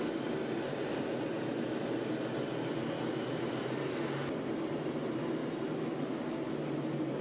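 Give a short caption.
Steady drone of aircraft engines and airflow, as heard aboard an aircraft flying in formation.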